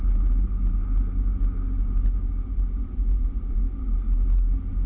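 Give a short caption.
Engine and road noise inside the cabin of a moving 2003 Daihatsu Terios: a steady low rumble under the engine's hum.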